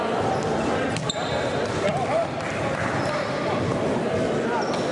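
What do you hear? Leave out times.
Basketballs bouncing on a hardwood gym floor, a thud now and then over the steady chatter of many voices, echoing in a large gymnasium.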